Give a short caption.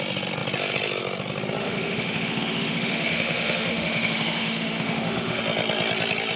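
Ported 70cc two-stroke chainsaw running at full throttle while cutting firewood.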